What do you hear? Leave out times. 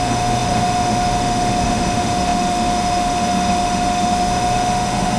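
Helicopter in cruising flight, heard through the cockpit intercom as an even hiss with a steady constant tone and fainter higher tones.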